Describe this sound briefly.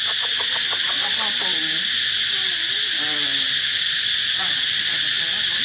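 Steady high-pitched drone of forest insects, even throughout.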